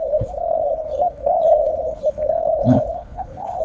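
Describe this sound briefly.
Many caged spotted doves cooing at once, their calls overlapping into a continuous chorus, with a few faint high chirps over it.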